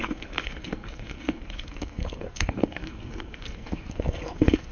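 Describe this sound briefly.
Close-miked ASMR eating.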